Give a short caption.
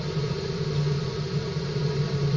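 Steady machine hum and water rush of a fish tank's water circulation system, heard underwater: a constant low drone with a higher hiss and faint steady tones, unchanging throughout.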